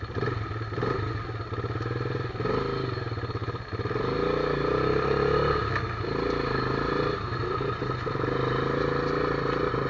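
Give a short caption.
Small off-road vehicle engine running steadily while riding over rough ground, with scattered knocks and rattles.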